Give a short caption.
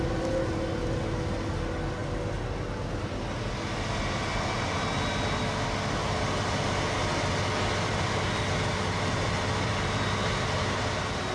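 Claas Jaguar 990 forage harvester running steadily under load while chopping maize.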